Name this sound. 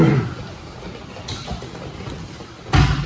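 boxing punches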